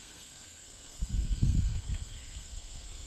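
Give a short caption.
Insects chirring in a steady high drone.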